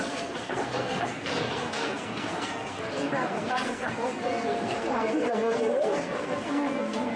La Cancha, Cochabamba, Bolivia - La Cancha mercado / La Cancha market
La Cancha is a huge maze market in Cochabamba, and is notorious for pickpockets. This track was recorded discretely with 2 Rode Lavaliers stuck under either side of my shirt collar, going into a Zoom H4n I had strapped to my waist under my shirt.
I wasn't able to monitor while recording as this would have given the game away, so I'm pleased nothing clipped and there wasn't more clothing rustle.